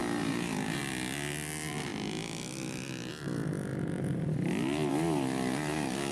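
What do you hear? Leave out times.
Off-road motocross bikes racing on a dirt track, several engines revving up and down as riders accelerate and shift past.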